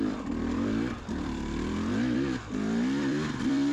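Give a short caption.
Two-stroke dirt bike engine under riding, its pitch rising and falling with the throttle.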